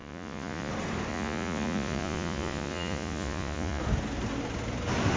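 Steady street noise with a low vehicle rumble, fading in at the start and getting a little louder about five seconds in, with a short low knock shortly before that.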